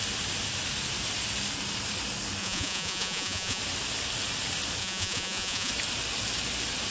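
Pork belly (samgyeopsal) sizzling steadily on a hot grill plate, an even hiss with no breaks.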